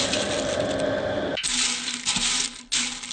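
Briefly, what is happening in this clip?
Potato chips deep-frying in hot oil, a steady sizzle, with sharp clinks and scrapes of a wire spider skimmer against the pots as the fried chips are scooped out and tipped into a stainless steel pot.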